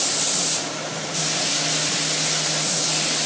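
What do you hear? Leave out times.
Compressed-air paint spray gun laying down clear coat.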